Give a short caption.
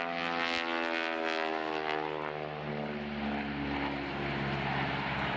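Aerobatic biplane's piston engine and propeller running hard through a display routine, a steady drone whose pitch falls and rises several times as the plane climbs, dives and passes.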